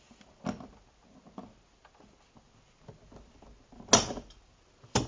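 Tool and parts handling at a car's intake hose: scattered light knocks and clicks, a short scraping rattle about three and a half seconds in, then two sharp clicks.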